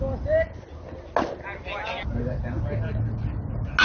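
Spectators chatter, broken by one sharp crack about one and a half seconds in. At the very end a metal baseball bat strikes the ball with a short ringing ping, a good hit.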